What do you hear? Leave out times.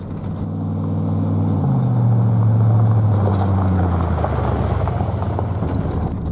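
A truck's engine running on a gravel road.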